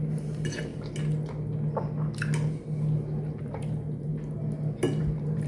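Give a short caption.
A metal fork clinking and scraping on a china plate and a man chewing food, in scattered small clicks over a steady low hum.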